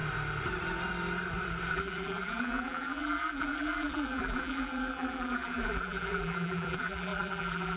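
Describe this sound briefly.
Onboard sound of a single-seater formula racing car's engine, revving up and dropping off again and again through tight chicanes.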